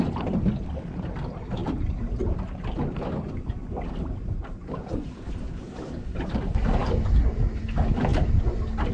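Wind buffeting the microphone, with water slapping and lapping against the hull of a small boat.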